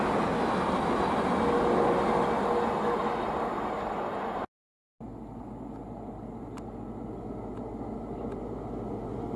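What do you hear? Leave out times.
A container freight train hauled by a Class 88 locomotive passing at speed.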